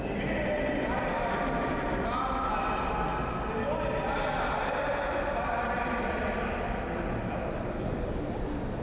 cologne, zülpicher platz, inside the herz jesu church
inside a church, a choir gathering for rehearsal
soundmap nrw - social ambiences and topographic field recordings